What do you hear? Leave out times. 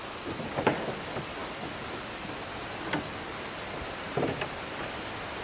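Steady high-pitched drone of insects, crickets by the sound of it, throughout. A few soft knocks and rustles come from paracord being wrapped and pulled around wooden poles.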